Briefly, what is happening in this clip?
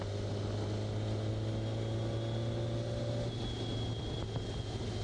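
Motorcycle engine running steadily on the move, its pitch drifting slowly up and down with the throttle, under heavy wind rush over the microphone.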